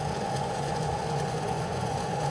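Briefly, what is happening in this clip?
Dual shield (gas-shielded flux core) welding arc burning ESAB 7100 wire, crackling steadily and without a break.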